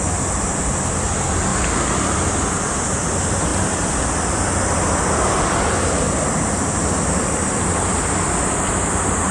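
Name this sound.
harbour ambience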